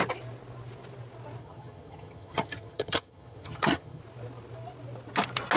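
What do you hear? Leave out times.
Pneumatic nail gun firing, dozens of sharp shots in quick runs as the sides of a small wooden box are nailed together.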